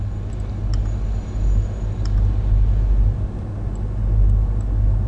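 Low, steady rumble of background noise on the microphone, rising and falling slightly, with two faint clicks about a second and a half and two and a half seconds in.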